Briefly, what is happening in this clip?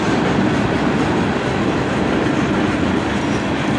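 Freight train cars rolling past: a steady rumble of steel wheels on rail with quick, regular clicks over the rail joints.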